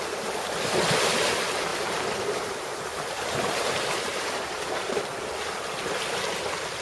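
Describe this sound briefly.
Waves washing in.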